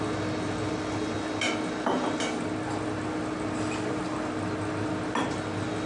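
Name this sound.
kitchen utensils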